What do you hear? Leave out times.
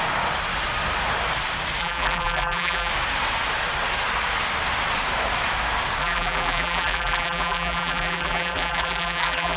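Steady rushing of storm wind and rain with a low rumble underneath, even throughout.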